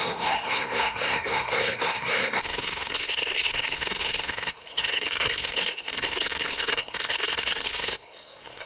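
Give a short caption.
Steel round file rasping back and forth inside a drilled hole in a welded steel block, opening up the hole.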